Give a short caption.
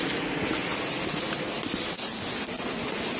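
Footsteps on a loose gravel and stone trail: uneven steps with small stone clicks.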